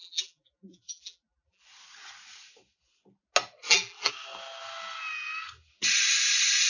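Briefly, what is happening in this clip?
Witschi Proofmaster S watch water-resistance tester in use.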